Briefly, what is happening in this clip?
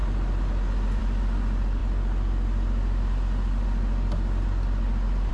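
Diesel engine idling with a steady, even low hum that never changes.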